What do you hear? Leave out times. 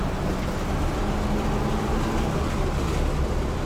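2007 VW GTI's turbocharged 2.0-litre four-cylinder engine under hard track driving, heard from inside the cabin.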